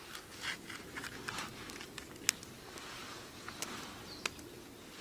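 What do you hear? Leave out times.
Knife cutting a red bell pepper on a wooden board: sharp, crisp clicks and snaps as the blade goes through the flesh and meets the wood, with soft rustling of the pepper being handled and its core pulled out in between.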